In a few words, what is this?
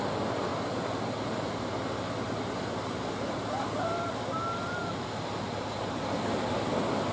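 surf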